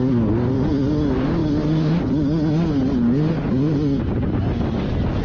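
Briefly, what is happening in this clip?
Dirt bike engine being ridden hard, its revs climbing and dropping again and again with throttle and gear changes.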